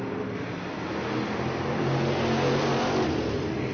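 A pack of street stock race cars running on a dirt track, their engines swelling louder as the cars come through the turn and easing off near the end.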